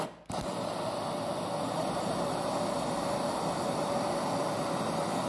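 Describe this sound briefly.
Hotery HZ-8389 hand torch burning LPG from a gas bottle.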